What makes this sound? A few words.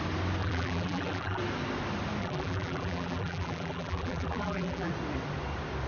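rain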